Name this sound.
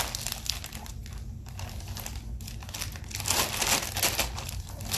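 plastic bag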